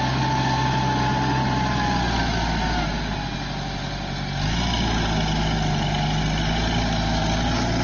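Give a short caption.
Farm tractor's diesel engine running hard as it drives a rotary tiller through deep, flooded mud.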